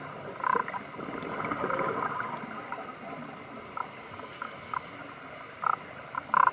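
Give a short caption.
Underwater sound picked up by a diver's camera: a gurgling, bubbling wash with scattered small clicks.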